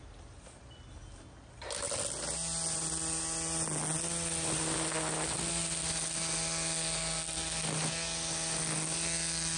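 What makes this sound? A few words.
string trimmer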